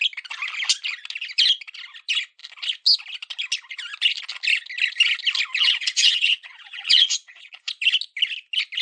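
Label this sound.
budgerigar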